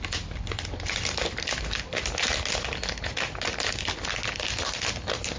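Small clear plastic bag crinkling and crackling, many quick irregular crackles, as a watch band is pushed into it and the bag is handled.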